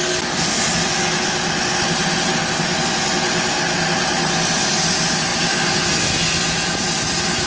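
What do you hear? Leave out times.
Electric-motor-driven rotary-table machine running steadily with a hiss like grinding as brake shoes are carried round under its head.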